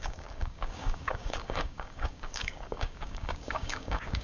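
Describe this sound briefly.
Close-miked wet chewing and lip smacks of someone eating biryani by hand with a full mouth, in a quick, uneven run of clicks.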